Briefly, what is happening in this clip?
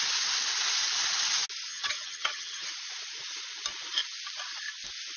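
Venison tenderloin, mushrooms and shallots frying in butter in a pan over a campfire, hissing loudly as a dollop of snow melts into the hot pan.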